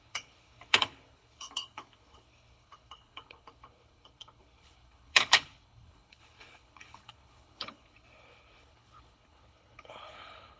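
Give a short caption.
Scattered metallic clicks and clinks of tools and parts being handled during a high-pressure fuel pump swap.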